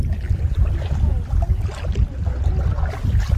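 Wind noise on the microphone, with small waves lapping and trickling against the rocks at the water's edge and a few faint clicks.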